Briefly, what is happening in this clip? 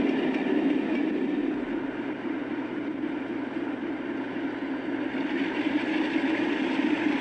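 Train running, a steady continuous rail noise with no breaks.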